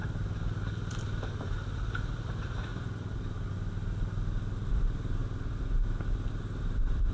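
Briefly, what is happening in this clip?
Engine of a small tracked Kapsen 18 RC remote-controlled forest skidder running steadily as it drags a bundle of beech logs through undergrowth, with scattered knocks and crackles from the logs and brush.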